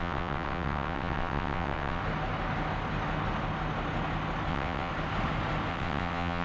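A large vehicle's engine idling steadily, a constant hum with no changes.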